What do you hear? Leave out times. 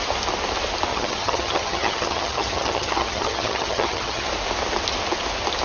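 Steady rain falling, with a dense patter of individual drops ticking through it.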